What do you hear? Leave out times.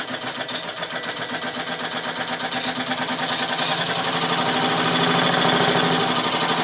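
Montgomery Ward Supreme Reversible Rotary sewing machine running under power, its semi-built-in motor driving the hand wheel through a rubber friction drive wheel.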